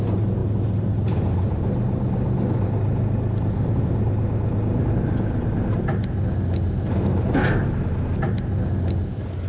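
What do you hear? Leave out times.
River ferry's engine running steadily with a low hum, a few brief clicks and a short hiss over it.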